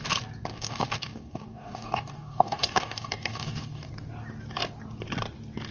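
A dog chewing a hard chew: irregular crunching bites and clicks of teeth, over a faint steady hum.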